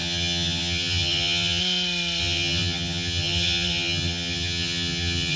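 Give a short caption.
Stihl 441 two-stroke chainsaw driving a Granberg Alaskan chainsaw mill through a log at full throttle. Its engine pitch keeps sagging and recovering as the bar loads up in the long rip cut.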